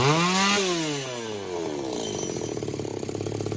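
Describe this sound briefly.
Freshly rebuilt 1992 Tanaka ECS-3301B two-stroke chainsaw engine on its test run.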